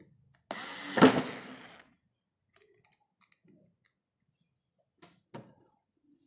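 Daewoo 3.6 V cordless screwdriver running briefly, for a little over a second, as it drives a screw into wood, with one loud knock partway through. A few faint knocks follow near the end.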